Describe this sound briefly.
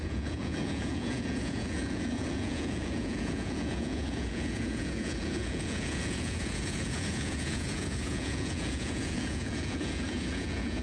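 Freight cars of a CSX mixed manifest train (hoppers, a tank car, covered hoppers) rolling past close by through a grade crossing. The sound is a loud, steady rumble of wheels on rail that does not let up.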